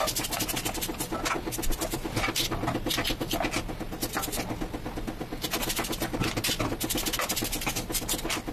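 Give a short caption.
Scattered clicks and light clinks of a knife and steel utensils being handled while onions are cut on a steel plate.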